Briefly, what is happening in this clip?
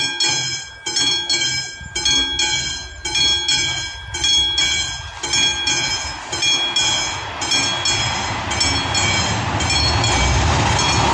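Level-crossing warning bell, a classic bell on the VÚD warning signal, starting to ring and striking over and over in a steady rhythm to warn that a train is coming.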